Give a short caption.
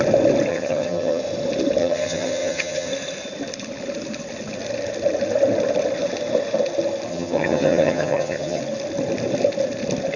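Scuba diver's regulator breathing underwater.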